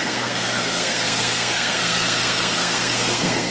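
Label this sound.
wind and waves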